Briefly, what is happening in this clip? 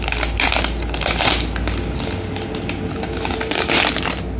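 Plastic shrink-wrap crinkling and rustling as it is cut with scissors and pulled off a wooden craft kit, with scattered sharp clicks from handling.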